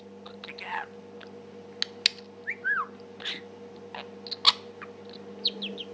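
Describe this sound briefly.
A budgerigar chattering to itself: quick clicks and short chirps.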